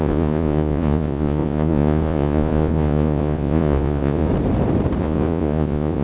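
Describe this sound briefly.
Strong wind buffeting the microphone, a steady low rumble, over the continuous rush of heavy surf breaking on rocks.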